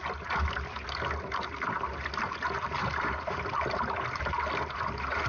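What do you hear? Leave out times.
Water splashing and gurgling against the hull of a small aqu@muse sailing dinghy moving at a slow sailing pace, a continuous irregular wash of small splashes.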